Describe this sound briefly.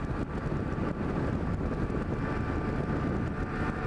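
Kawasaki Z1000 inline-four engine running under steady throttle at highway speed through its exhaust, heard from the rider's seat with air rushing past.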